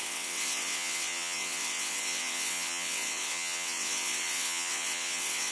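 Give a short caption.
Large sawmill band saw running, its blade cutting timber fed along the table. The noise is loud and steady, with no pauses.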